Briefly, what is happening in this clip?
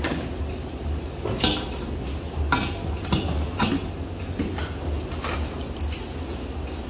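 Scattered light clicks and clinks of small hard objects over a steady low hum.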